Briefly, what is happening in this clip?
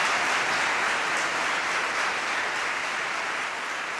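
Concert audience applauding after a choir piece, a dense, even clapping that holds steady for a while.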